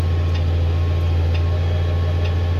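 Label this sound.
tractor engine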